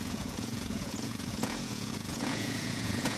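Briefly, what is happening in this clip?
2006 KTM 450 EXC-R single-cylinder four-stroke dirt bike with an Akrapovic exhaust, running at a steady idle whose speed shifts a few times.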